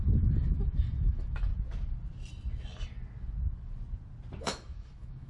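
Golf driver striking a teed golf ball once: a single sharp crack about four seconds in, over a steady low rumble.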